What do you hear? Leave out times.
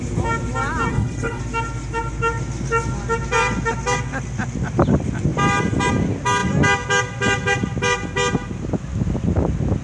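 Car horns honking over and over as a line of cars drives slowly past, with the low sound of their engines underneath. The honks come in bunches of short and longer toots.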